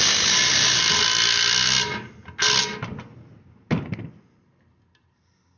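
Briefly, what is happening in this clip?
Two Ridgid impact drivers, a subcompact and a full-size brushless, hammering 3.5-inch Spax screws into a wooden beam at the same time.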